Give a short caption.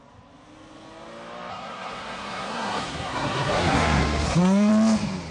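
A rally car at speed on a gravel stage.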